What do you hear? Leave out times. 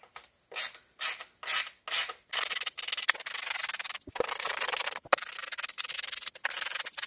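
Hand ratchet clicking in quick stop-start runs as the valve cover cap bolts are wound down onto their studs.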